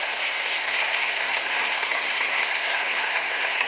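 Large arena audience applauding steadily, a dense even sound of many hands clapping.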